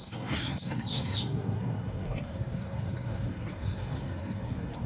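Young macaque squealing: a quick run of short, very high squeaks in the first second and a half, then longer, thinner high-pitched squeals, over a low rumble.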